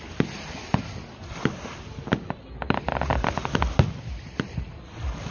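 Fireworks display: aerial shells bursting with sharp bangs about every half second, with a quick run of crackles near the middle.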